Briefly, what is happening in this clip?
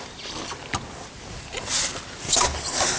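Handling knocks.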